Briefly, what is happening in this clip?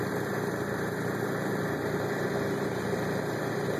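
Steady machine drone with one constant mid-pitched tone, unchanging throughout.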